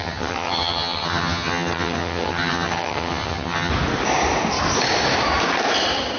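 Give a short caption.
A squash rally: the ball hit by racquets and smacking off the court walls again and again, with short high squeaks of players' shoes on the wooden floor.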